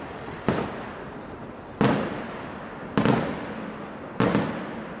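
Aerial firework shells bursting: five sharp reports at an even pace, about one and a quarter seconds apart, each trailing off in a fading echo.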